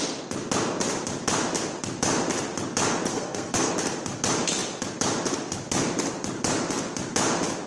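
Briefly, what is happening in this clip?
A pair of escrima sticks striking a hanging heavy punching bag in the four-count sinawali pattern.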